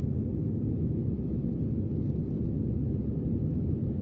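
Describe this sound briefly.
Airliner in flight heard from inside the cabin: a steady, even low rumble of engines and rushing air that holds unchanged throughout.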